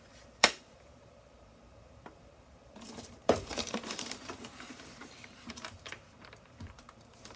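A single sharp click just under half a second in, as a small plastic case is handled. From about two and a half seconds in, irregular rustling and crinkling of packing peanuts and plastic wrap as hands dig through a cardboard box, with a few small knocks.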